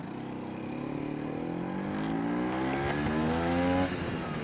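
Vespa P200E scooter's 200 cc two-stroke single-cylinder engine accelerating away from a stop. Its pitch rises steadily for about four seconds, then drops near the end as the rider shifts up a gear.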